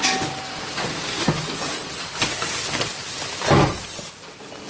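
Stiff brown food-wrapping paper rustling as it is handled over a cake tin, with a few light knocks, then one loud thump about three and a half seconds in as the aluminium baking tin is turned over and set down on the table.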